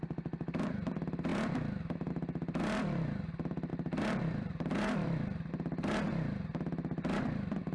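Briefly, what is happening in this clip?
CFMoto 300SS's single-cylinder engine through a Yoshimura GP-Force slip-on exhaust with the sound baffle out.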